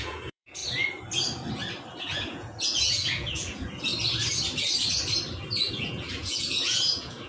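Budgerigars chirping and squawking in many quick, short calls.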